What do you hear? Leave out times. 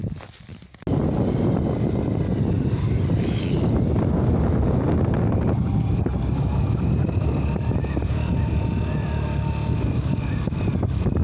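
A vehicle in motion.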